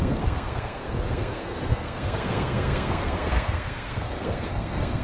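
Small waves breaking and washing over shore rocks, with wind buffeting the microphone in a steady low rumble.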